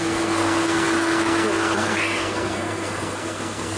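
K9000 dog-wash machine's hose dryer blowing: a steady rush of air with a constant hum underneath.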